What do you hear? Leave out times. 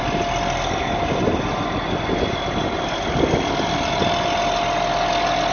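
Freightliner concrete pump truck's diesel engine running and driving the hydraulics of a Putzmeister 52-metre boom as it unfolds, with a steady whine over the engine.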